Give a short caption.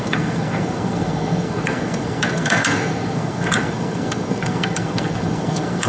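Scattered small metal clicks and clinks of hand tools on metal.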